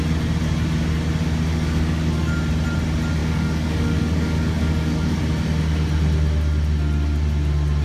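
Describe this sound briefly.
Light aircraft's piston engine and propeller droning steadily in flight, heard from inside the cabin.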